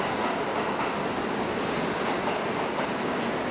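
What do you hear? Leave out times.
New York City Subway train of Budd R32 stainless cars running through a station: a steady rumble of wheels and motors, with clicks of the wheels over rail joints in the later part.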